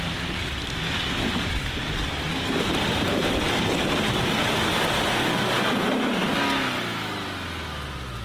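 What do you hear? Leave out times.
Off-road 4x4 engines revving under load as the vehicles climb a steep dirt slope, the pitch rising and falling with the throttle. In each of the two shots the engine note slides down as the driver eases off.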